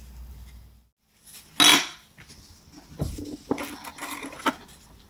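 One sharp metallic clack about one and a half seconds in, then a run of smaller clicks and scraping as the small metal parts of a mini Zippo lighter are handled.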